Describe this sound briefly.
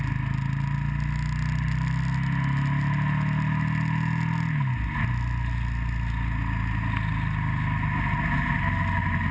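Motorcycle engine running under way over a steady rush of wind and road noise.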